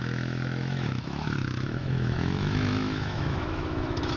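Small pit bike engine revving under way on a dirt track, its note falling and rising again several times as the rider works the throttle.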